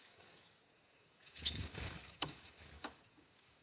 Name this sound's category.
Soundscapes > Nature